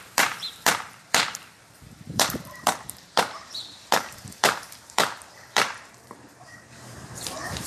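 A hand hammer striking the base of a concrete post: sharp blows about two a second, eleven in all, with a short pause about one and a half seconds in, stopping about five and a half seconds in. The concrete is cracked and crumbling under the blows. Faint shuffling follows near the end.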